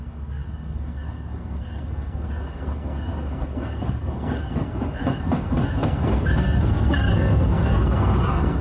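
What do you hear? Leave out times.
NJ Transit ALP-45DP locomotive, running on diesel, pulling a multilevel coach set into the station.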